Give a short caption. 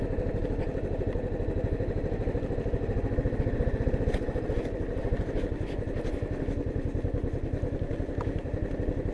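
A motorcycle engine running steadily, low and even, with a fast regular firing pulse.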